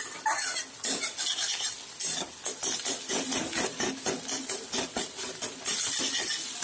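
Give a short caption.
Beaten eggs frying in hot oil in a kadai, sizzling, while a spatula stirs and scrapes them into scrambled egg against the pan.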